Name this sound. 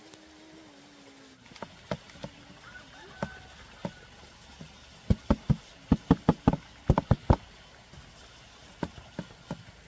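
knocking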